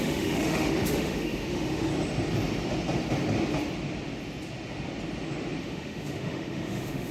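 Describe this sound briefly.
Bombardier Movia 346 metro train running through an underground station without stopping: a low rumble that builds as it approaches, with a whine rising slightly in pitch as it passes.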